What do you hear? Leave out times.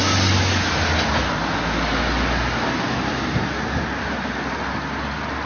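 Street traffic, with a motor vehicle passing close by.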